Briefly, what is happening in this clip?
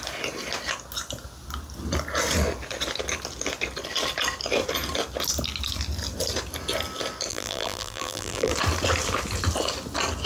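Close-miked eating sounds: biting and chewing a leaf wrap of pork and spicy salted seafood, crunching fresh cabbage and leaves, with wet mouth sounds and many small crackles.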